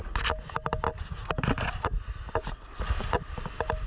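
Firefighter's turnout gear and equipment knocking and clattering close to the microphone, many sharp irregular clicks over a low rumble from movement.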